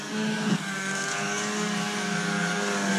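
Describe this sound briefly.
The two-stroke 850 twin of a 2019 Polaris Switchback Assault snowmobile running at a steady pitch, growing louder as the sled approaches and passes.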